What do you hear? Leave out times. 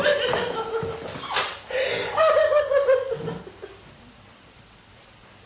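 A woman crying hard.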